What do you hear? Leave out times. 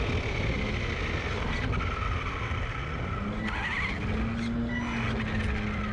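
Tamiya FF01 radio-control touring car's tyres scrubbing and squealing on asphalt as it is driven through turns, the high squeal bending up and down in pitch, over the whine of its electric motor.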